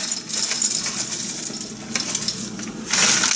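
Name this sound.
coffee grinder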